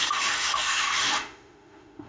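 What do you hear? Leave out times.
Milk being poured into watermelon juice in a stainless-steel pan.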